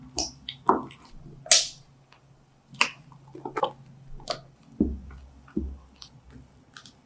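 Silicone spatula and whisk knocking and scraping against glass mixing bowls as thick batter and whipped cream are poured, scraped in and folded: a run of irregular sharp clicks and wet squishes, with two dull thumps about five seconds in.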